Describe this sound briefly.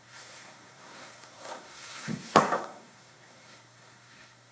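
Scattered light rustling and handling noises.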